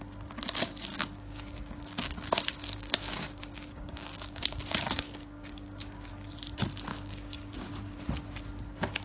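Silver foil gift-wrapping paper being torn and crinkled by hand in irregular crackling bursts, easing off for a couple of seconds about two-thirds of the way through.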